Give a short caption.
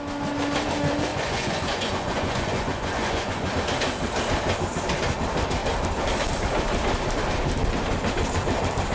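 Train running at speed, wheels clattering over the rails, with several blasts of a locomotive horn.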